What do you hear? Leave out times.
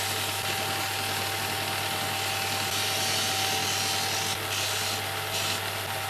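Scheppach BTS 800 belt and disc sander running with a steady hum and whine, rasping harder at times as a wooden board's edge is pressed against the sanding disc.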